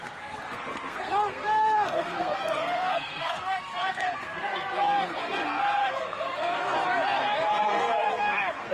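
Several ultimate players on the field and sideline shouting and calling out over one another during a point. The voices build louder toward the end.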